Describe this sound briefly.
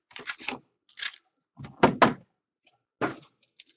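Foil trading-card pack wrappers crinkling and rustling in the hands as packs are handled and opened, in short scattered bursts.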